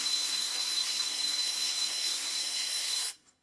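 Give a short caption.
Cordless electric ratchet spinning out the front Brembo brake caliper mounting bolts with a 10 mm 12-point socket, in three runs of a steady motor whine.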